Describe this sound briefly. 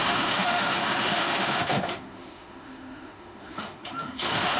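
Juki MB-1377 single-thread chainstitch button-sewing machine: a quick string of sharp clicks.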